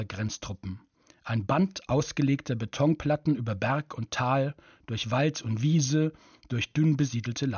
Produktion: Deutschlandradio Kultur/Norddeutscher Rundfunk 2009